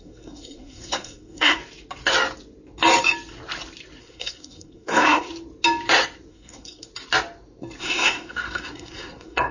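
Metal ladle stirring chicken curry in a metal pot, scraping and clinking against the pot in irregular strokes, a few of them with a brief metallic ring.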